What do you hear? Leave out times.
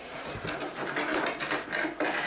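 A metal hand tool prying and scraping at a wooden skirting board as it is worked off the wall: irregular knocks and scrapes.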